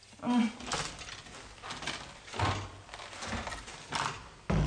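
A string of short knocks and rustles, then a heavy door thud near the end.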